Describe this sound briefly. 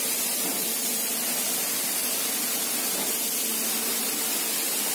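Wet shotcrete machine spraying concrete: a loud, steady hiss of compressed air and concrete leaving the nozzle, over a steady machine hum, with a few faint knocks.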